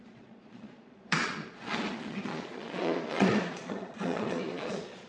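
A stiff plastic Dominator race-car nose cover being lifted and turned over, rubbing and knocking against the concrete floor: quiet at first, then a sharp knock about a second in, followed by irregular rubbing and several more knocks.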